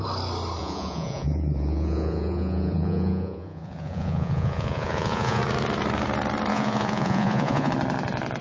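Heavy truck engine running, its pitch shifting in steps, then a louder, rapidly pulsing rev that builds from about four seconds in and cuts off suddenly near the end.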